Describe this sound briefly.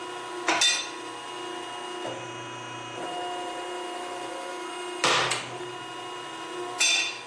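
Edwards hydraulic ironworker punching holes through a steel plate.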